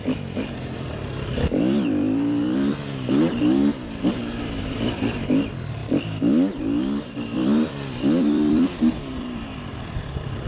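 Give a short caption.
Dirt bike engine under race load, revving up and dropping back again and again as the rider accelerates, shifts and backs off through the turns.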